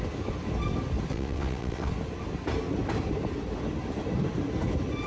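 Passenger train rolling slowly, heard from an open coach doorway: a steady wheel-and-rail rumble with a few sharp clacks as wheels cross rail joints, the two loudest about halfway through.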